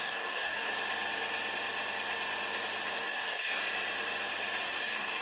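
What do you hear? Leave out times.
WMW Heckert BS 40 pillar drill running, with a steady mechanical hum and a high, even whine.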